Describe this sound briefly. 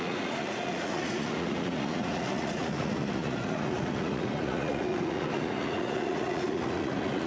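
Double-stack intermodal container well cars rolling past, a steady rumble of steel wheels on rail with clickety-clack over the rail joints.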